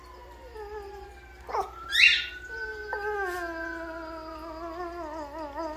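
Miniature pinscher howling along with a fire truck siren: a siren tone slides down in pitch at first, then the dog's long howl rises about halfway through and wavers up and down to the end.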